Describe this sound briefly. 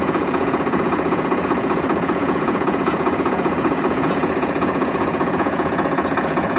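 Tractor diesel engine running steadily with a fast, even clatter.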